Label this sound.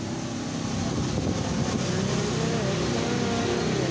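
vehicle engine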